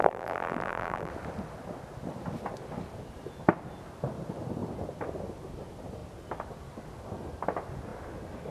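Fireworks going off: a run of booms and sharp bangs over a continuous rumble, with crackling bursts near the start and near the end, and the loudest bang about three and a half seconds in.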